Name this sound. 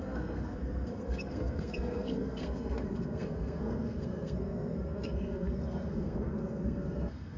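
vehicle engine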